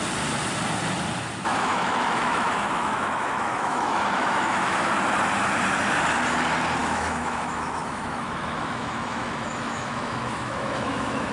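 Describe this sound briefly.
Heavy lorry diesel engines with tyre and road noise: a loaded DAF flatbed crane lorry pulls away, its engine note shifting up and down.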